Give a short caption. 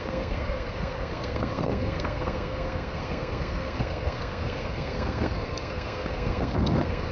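Wind rushing over the microphone of a camera riding along on a moving BMX bike: a steady low rumble with a few brief stronger gusts.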